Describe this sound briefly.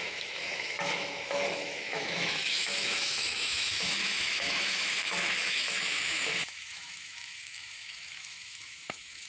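Meat and sliced onions sizzling in fat on a sac, a wide iron griddle over wood embers, while a wooden spoon stirs and scrapes against the iron.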